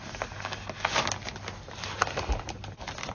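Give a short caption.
Thin plastic packaging bag crinkling and rustling in irregular crackles as a wig is stuffed into it.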